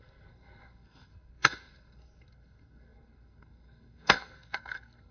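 Two hard blows of an axe smashing into a broken radio, about two and a half seconds apart, each a sharp crack with a short ring after it; small clatters of breaking pieces follow the second blow.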